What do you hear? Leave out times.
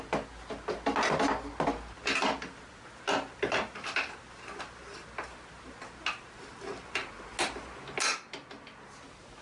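Hand tools and mounting bolts clicking, clinking and knocking irregularly as a rebuilt rear shock absorber is fitted to a pit bike.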